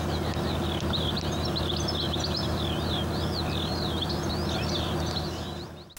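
Many small birds twittering and chirping in quick, overlapping calls over a low, steady background hum.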